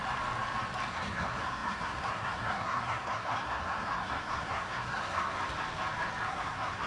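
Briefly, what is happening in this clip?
Model railway train running on its track, heard from on board: a steady rolling rattle of wheels on rails with rapid, regular clicking.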